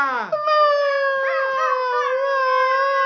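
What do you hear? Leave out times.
A person's voice mimicking a pet's whimpering cry.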